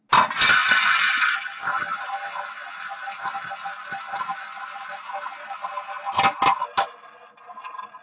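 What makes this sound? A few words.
roulette wheel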